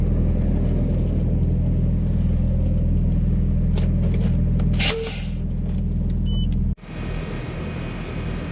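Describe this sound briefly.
Scania R 660's V8 diesel engine running steadily at low speed, a deep even drone.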